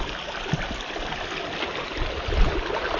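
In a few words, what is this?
stream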